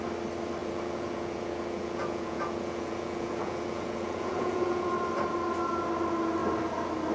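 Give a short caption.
Steady running noise of the Seibu limited express 'Koedo' train heard inside the passenger car, with a steady motor whine over the rumble of the wheels.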